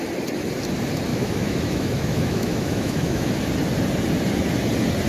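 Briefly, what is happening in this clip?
Ocean surf breaking and washing up a sandy beach as a steady rushing noise.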